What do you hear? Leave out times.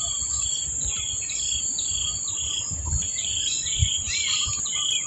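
Steady high-pitched drone of insects.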